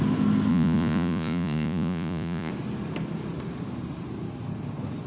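Steady whirring mechanical background noise with a few light metallic clicks, about one and a half seconds in and again a second later, from the engine parts and bolts being handled.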